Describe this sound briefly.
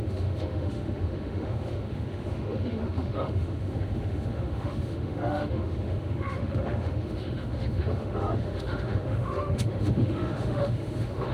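Moving passenger train heard from inside the coach: a steady low rumble of wheels on rails with scattered short clicks, and voices chattering in the background.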